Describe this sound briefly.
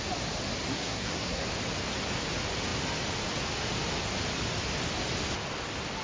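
Steady, loud rush of a large waterfall, the Athabasca Falls.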